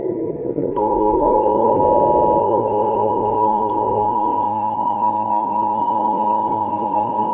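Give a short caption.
Emergency Alert System attention signal.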